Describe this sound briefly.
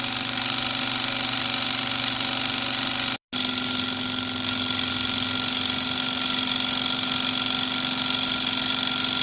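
Small model alpha Stirling engine running steadily, a mechanical running sound with several steady tones from its flywheel, cranks and pistons.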